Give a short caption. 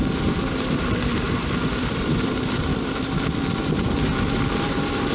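Wind buffeting the microphone on a moving electric unicycle, with a steady whine from the Veteran Sherman S's hub motor running underneath.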